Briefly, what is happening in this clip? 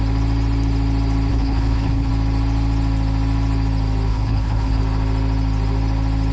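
JCB backhoe loader's diesel engine running steadily under way, heard from inside the cab, with an even drone and a steady tone that hardly change in pitch.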